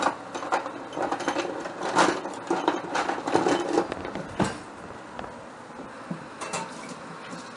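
Metal and plastic kitchen utensils clattering and rattling in a pulled-out drawer as a hand rummages through them for about five seconds, followed by a few lighter knocks.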